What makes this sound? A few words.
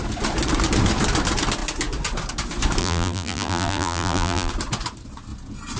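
pigeon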